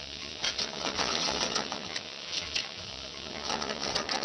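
Chicken pieces sizzling as they sauté in butter in a frying pan, with a wooden spatula stirring and scraping them around the pan in repeated short strokes.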